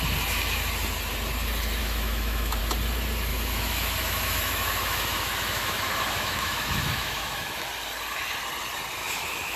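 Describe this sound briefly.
A car engine idling.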